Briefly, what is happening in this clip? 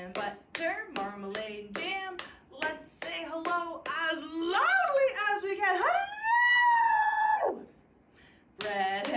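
A woman chants a rhythmic rhyme with hand claps in time.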